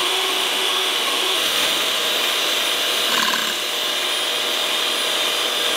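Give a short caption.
Electric hand mixer running at medium speed, its steady motor whine and whirring beaters whipping warmed whole eggs and sugar into a foam for a genoise.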